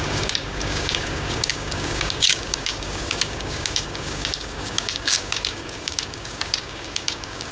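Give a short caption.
Roller-ski pole tips striking wet asphalt.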